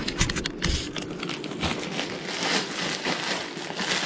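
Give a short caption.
Plastic packaging crinkling and rustling as it is pulled open and the folded fabric box spring cover is drawn out of it.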